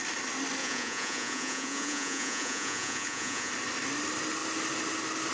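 Countertop blender running, blending leafy greens, fruit and juice into a green smoothie. The motor's pitch wavers at first, then rises a little and holds steady about four seconds in, as the contents turn into a smooth liquid.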